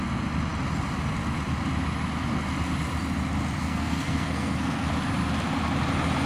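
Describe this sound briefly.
Heavy diesel construction machine running steadily under load.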